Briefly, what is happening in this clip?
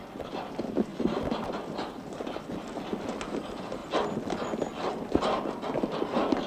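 Horses' hoofbeats on snowy ground: a quick, irregular run of knocks as several horses trot round a horse walker.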